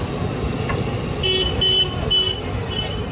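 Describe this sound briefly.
Street traffic.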